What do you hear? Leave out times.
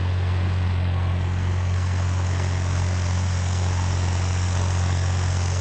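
Propeller aircraft engine running steadily with a strong low drone.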